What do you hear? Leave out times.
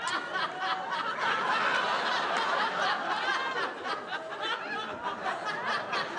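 Studio audience laughing: a sudden, long swell of laughter from many people.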